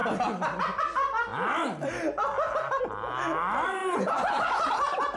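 A group of men laughing hard, several voices overlapping.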